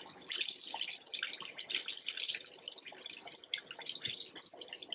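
Hot oil sizzling around two puff-pastry apple hand pies frying in a saucepan, a dense crackling hiss that swells about half a second in and dips briefly around three seconds.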